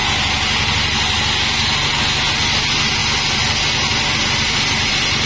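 Large band sawmill running steadily, its engine's drone under the hiss of the blade sawing a Bayur log.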